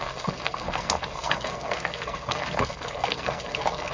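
Beef short ribs being stirred with a ladle in a simmering, thick red chili braising sauce in a stainless steel pot: wet sloshing and bubbling with many scattered small pops and clicks.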